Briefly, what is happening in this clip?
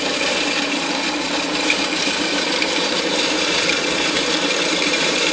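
Portable electric dry mill grinder running under load, grinding cracked corn.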